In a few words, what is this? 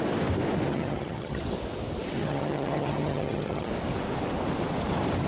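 ocean surf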